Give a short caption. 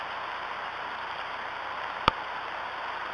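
Steady rain falling on an eagle nest, with scattered sharp taps at irregular intervals from drops striking close to the microphone.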